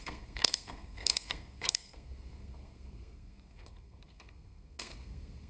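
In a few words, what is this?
ratchet wrench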